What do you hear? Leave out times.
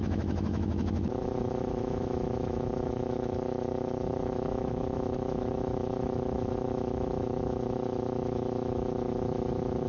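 Sport motorcycle engine running while riding.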